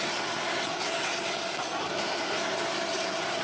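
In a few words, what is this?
vacuum cleaner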